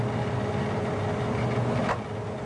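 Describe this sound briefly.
Typewriter-style typing.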